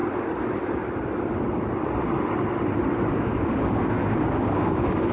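Steady city traffic noise: a continuous rumble of road vehicles that grows slightly louder toward the end.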